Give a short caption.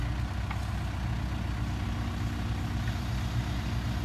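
Backhoe loader's diesel engine running steadily while the rear digging arm is worked.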